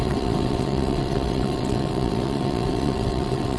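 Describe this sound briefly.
Steady low room hum and hiss, with a few faint, sparse clicks of chewing a chocolate-covered cicada.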